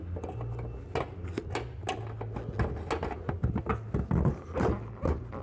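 Metal bumper retaining clip being worked into place between a Porsche 997 911's plastic front bumper cover and the body: an irregular run of sharp clicks and taps, busiest and loudest near the end.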